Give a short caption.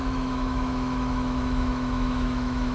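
2021 Yamaha MT-09's three-cylinder engine under way, its pitch rising, falling and stepping with throttle and gear changes.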